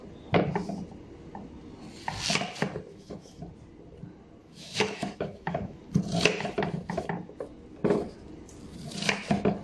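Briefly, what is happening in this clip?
Kitchen knife cutting a red onion on a wooden cutting board. The blade crunches through the onion and knocks against the board in runs of quick cuts.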